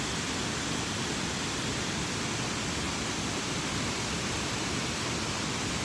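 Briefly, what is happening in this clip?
Steady rushing of river water churning white over rapids or a low weir, a constant even roar with no breaks.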